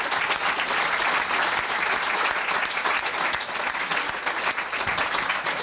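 Audience applauding: many hands clapping at once, loud and steady.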